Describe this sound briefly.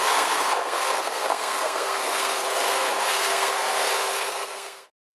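Rush of wind and churning wake water past a speedboat under way at speed, with the boat's engine faintly under it. The sound holds steady.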